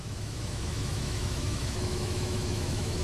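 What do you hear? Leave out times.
Helicopter cannon firing short bursts of a few rounds each, over the steady rushing noise of the helicopter heard from inside the cockpit.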